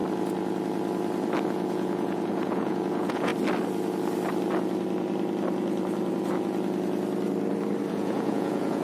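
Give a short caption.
Fishing trawler's engine running steadily while the boat is underway.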